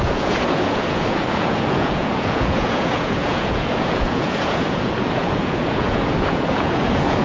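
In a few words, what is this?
river rapids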